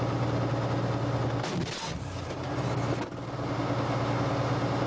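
T-72B tank's diesel engine running steadily, a low, even hum heard from inside the hull. A short rushing noise comes about two seconds in, and a brief one about a second later.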